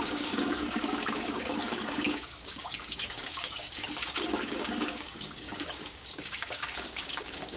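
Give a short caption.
Water from a hose pouring into a shallow paddling pool, a steady splashing rush.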